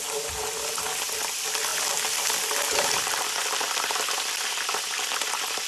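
Ginger-garlic paste sizzling and crackling in hot oil with browned onions in an aluminium pot, stirred with a metal slotted spoon. The sizzle swells over the first second or so as the wet paste hits the oil, then stays loud and steady.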